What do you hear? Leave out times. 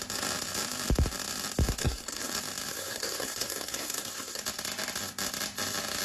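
MIG welder arc crackling steadily as a continuous bead is run along the floor-panel join.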